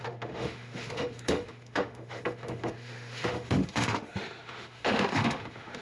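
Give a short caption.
Metal clattering and rattling with splashing water at a kitchen sink whose drain is plugged with grease, over a steady low hum.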